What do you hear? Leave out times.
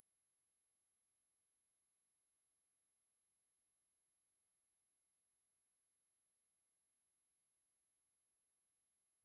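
A single, steady 11,191 Hz sine-wave speaker test tone: one continuous, very high-pitched pure tone.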